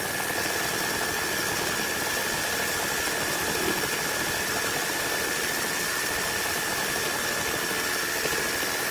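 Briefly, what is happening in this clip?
Makita JR3050T corded reciprocating saw cutting steadily through a 150x200 mm timber beam with a Bosch S 1542 K wood blade, fed under a 5 kg hanging load. The motor holds a steady high whine over the rasp of the blade, with no let-up.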